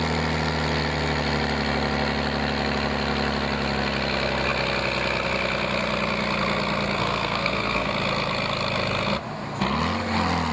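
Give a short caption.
A heavy off-road trial truck's diesel engine running continuously at low, varying revs as the truck crawls through deep ruts, its pitch slowly rising and falling.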